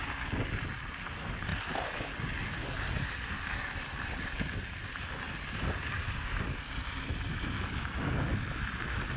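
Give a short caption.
Mountain bike riding a dirt singletrack: wind buffeting the action-camera microphone over the rolling tyres, with a steady rumble and frequent small knocks and rattles from the bike over bumps.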